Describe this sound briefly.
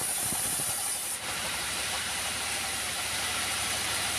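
Bandsaw mill cutting logs into boards, its engine running steadily under a high hiss from the blade in the wood.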